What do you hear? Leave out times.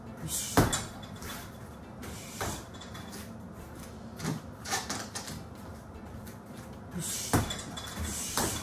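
Six or so scattered thuds and slaps during a kickboxing heavy-bag round, sharp and irregular.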